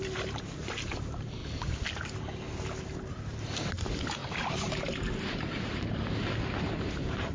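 Wind rumbling on the microphone, with wet splashing and handling knocks as a freshly dug clam is handled on a wet tide flat. One sharp click about three and a half seconds in.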